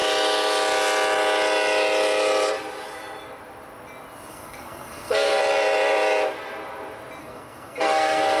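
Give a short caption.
Kansas City Southern diesel locomotive's air horn sounding the standard grade-crossing signal: long, long, short, long. The passing train's wheel and running noise carries on between the blasts and after them.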